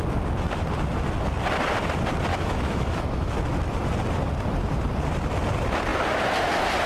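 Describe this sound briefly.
Steady rush of wind on a microphone mounted under a high-wing light aircraft's wing, over the aircraft's engine noise, through final approach, touchdown and rollout.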